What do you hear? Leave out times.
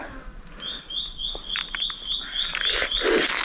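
A man bites into and chews a piece of wild honeycomb.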